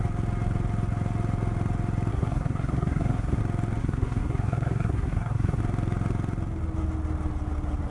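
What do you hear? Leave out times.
Motorcycle engine running steadily at cruising speed.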